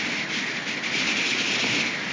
Sound effects > Natural elements and explosions
A tennis racket is set in a appropriated place under a stong wind during low tide.